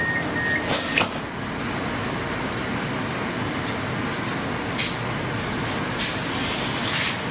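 An 81-765 "Moskva" metro train, heard from inside the car, running with a steady rumble of wheels and traction equipment. A few sharp clicks come about half a second in, and brief hissing sounds come later.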